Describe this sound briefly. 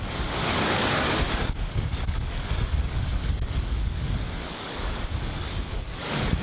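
Rough sea.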